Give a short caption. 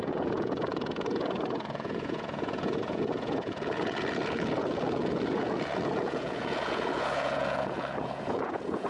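Search-and-rescue helicopter flying low overhead, its rotor chop and engine running steadily as it passes.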